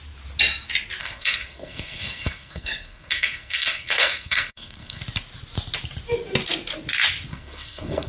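Plastic Lego bricks clicking and tapping as they are pressed together onto a baseplate and picked from loose pieces on a glass table top, in short irregular clicks.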